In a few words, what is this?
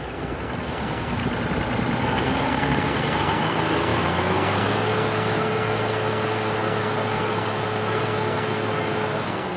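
tractor engine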